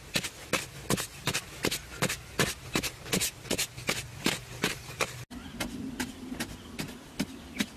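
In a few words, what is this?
hoe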